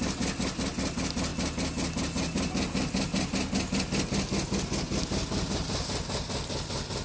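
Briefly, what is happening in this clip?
Bolinder Munktell Victor 230 tractor engine idling, a steady, even chugging.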